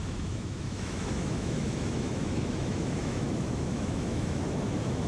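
Ocean surf washing up the beach in a sheet of foam and draining back over the sand: a steady rushing of water that swells slightly about a second in.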